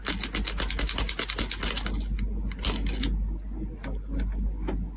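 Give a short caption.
Folded-paper action origami emu beak snapped open and shut between the fingers.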